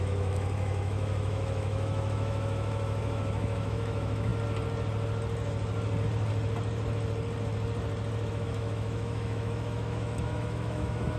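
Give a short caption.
1935 Ford fire truck's flathead V8 engine running as the truck drives along, a steady low drone with a whine that slowly rises in pitch.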